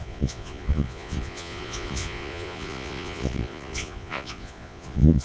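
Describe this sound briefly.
People eating at a table: irregular knocks, clicks and bumps of utensils and food being handled.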